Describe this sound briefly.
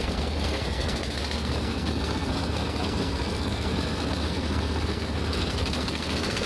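Boat engine running steadily under way, a loud, deep chugging drone.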